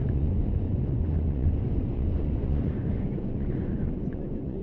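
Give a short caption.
Loud, steady wind rushing and buffeting over the camera microphone from the airflow of a tandem paraglider in flight.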